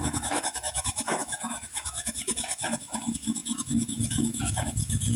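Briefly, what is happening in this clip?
Pencil scratching faintly on paper in many short, quick strokes as the feathers of a drawing are shaded.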